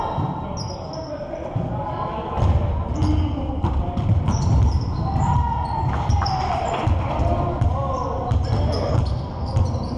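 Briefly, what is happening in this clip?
Basketball game on a hardwood gym floor: a ball bouncing again and again, short high squeaks of sneakers, and players' indistinct shouts, all echoing in the large hall.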